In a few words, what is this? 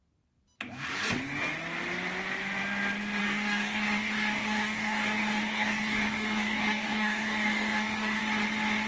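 blender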